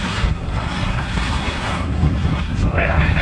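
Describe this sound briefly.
Strong wind buffeting the microphone, heavy and gusty, over choppy water splashing against the hull of a motorized fishing kayak heading into whitecapping waves.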